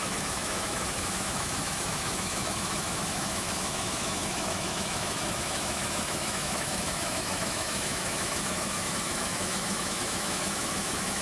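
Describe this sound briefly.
J.I. Case steam traction engine running as it drives along, a steady loud mechanical noise with a low hum.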